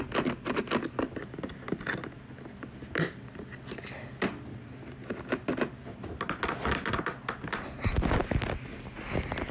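Plastic clicking and clacking of a Playskool elephant alphabet picture toy as its red lever and buttons are pushed down and up, irregular knocks with a sharp click about two and a half seconds in and a heavier thump about seven and a half seconds in. The picture-changing mechanism is one the title calls broken.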